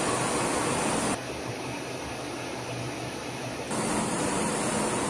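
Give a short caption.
Jet aircraft in flight: a steady, loud rushing engine and airflow noise, as heard from aboard a jet.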